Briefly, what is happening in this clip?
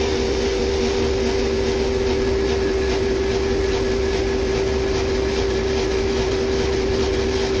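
Tyre buffing machine running: its belt-driven electric motor spins a truck tyre casing while the rasp grinds off the old rubber, the buffing stage of retreading. A steady machine whine over a grinding hiss.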